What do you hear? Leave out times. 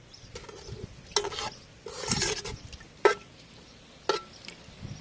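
Metal ladle stirring soup in a large aluminium pot, with a few sharp clinks of the ladle against the pot.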